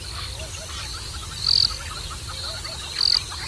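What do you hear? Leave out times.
Frogs and birds calling at a pond.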